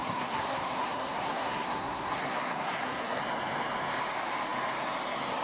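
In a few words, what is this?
blowtorch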